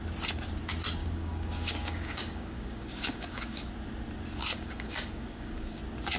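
Pokémon trading cards handled one by one, each card taken off the stack in hand and laid onto a pile: soft, irregularly spaced card flicks and slaps, about a dozen of them, with a faint steady low hum underneath.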